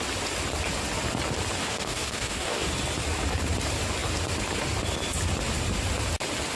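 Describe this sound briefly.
Steady rain falling.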